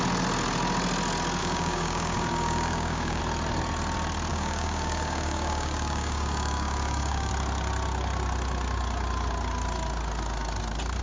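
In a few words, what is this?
tractor engine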